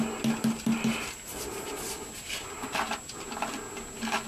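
Canister of Bar Keepers Friend powder cleanser shaken and tapped to sprinkle powder onto a wet scouring pad: a quick run of light taps, about four a second, during the first second, then a few softer scattered taps.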